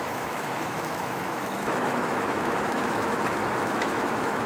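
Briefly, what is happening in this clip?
Steady rumbling noise of an LA Metro light rail train approaching a grade crossing.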